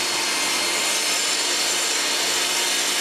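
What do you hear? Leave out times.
Table saw running with a crosscut blade, cutting the kerf into the base of a crosscut sled as the sled is pushed slowly through.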